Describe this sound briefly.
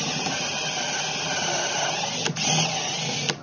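Cordless drill running steadily as a twist bit bores into the wooden corner post of a planter box.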